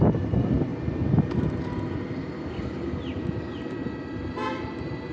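Steady road and wind noise from riding an electric scooter through city traffic, with one short horn toot about four seconds in.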